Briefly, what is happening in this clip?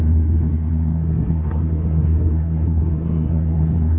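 Bombardier Dash 8 Q300 turboprop engines and propellers heard from inside the cabin on approach: a loud, steady drone with a deep hum and a faint higher whine.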